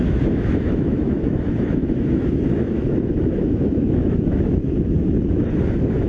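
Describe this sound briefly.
Onboard sound of a 9 hp four-stroke racing kart engine running hard, its note dropping as the kart slows for the corners and rising again as it accelerates out onto the straight.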